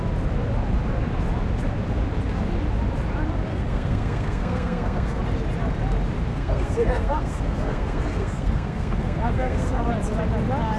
plasa catalunya entrada corte ingles
Plaça Catalunya Entrada Corte Ingles
Ingles, Corte, Entrada, Catalunya, Plasa